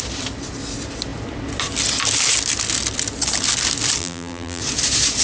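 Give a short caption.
Plastic wrap and packing paper crinkling and rustling in close handling, in uneven surges, as ceiling fan blades are packed into a cardboard box. A steady low hum runs underneath.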